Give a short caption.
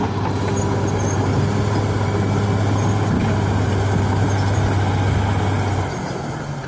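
Caterpillar D6R XL bulldozer's diesel engine running steadily as the machine works the dirt road.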